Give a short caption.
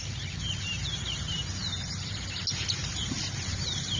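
Caged songbirds singing: a steady stream of quick, high chirps and short whistled glides.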